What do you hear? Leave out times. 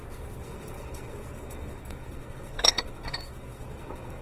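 Light kitchen clatter of a bowl and utensils over a low steady hum: faint scattered ticks.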